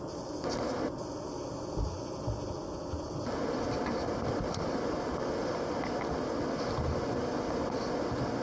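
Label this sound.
milling machine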